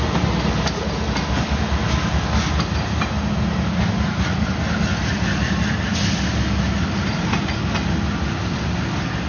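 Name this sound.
freight train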